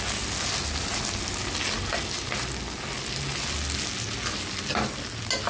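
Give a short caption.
Raw rice sizzling as it fries in oil in a nonstick pan, with a utensil scraping and stirring it against the pan.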